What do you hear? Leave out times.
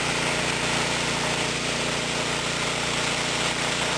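Pressure washer's engine running steadily, with the hiss of a rotary flat surface cleaner spraying water onto concrete.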